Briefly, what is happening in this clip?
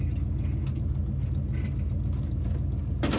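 1968 Dodge D300 tow truck's engine running steadily at an even speed, with four sharp knocks or clanks over it.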